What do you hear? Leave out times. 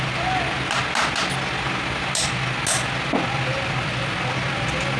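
Hammer striking a punch held in pliers against the rivets of a truck clutch disc: sharp metal taps, irregularly spaced, a dozen or so, some in quick pairs. Under them runs a steady low hum.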